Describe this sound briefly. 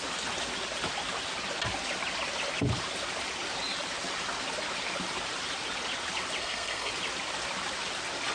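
Metal saw blade in an improvised wooden frame cutting through a barked log. It makes two runs of quick back-and-forth strokes.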